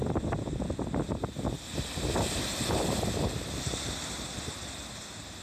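Sea waves breaking and washing over dark, blocky shore rocks; a large wave crashes into white foam about two and a half seconds in, its hiss swelling and then fading. Heavy wind buffets the microphone.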